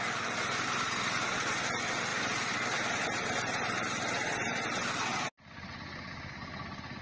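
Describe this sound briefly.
Small engine of a walk-behind rice reaper running steadily under load as it cuts standing rice.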